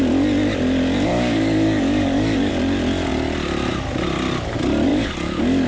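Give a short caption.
Dirt bike engine running continuously while being ridden, its pitch rising and falling with the throttle.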